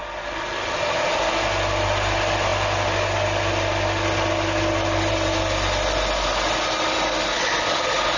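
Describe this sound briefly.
Bench grinder spinning up and running, with a steel piece held against the grindstone and ground off in several passes across the wheel, the grinding coming and going.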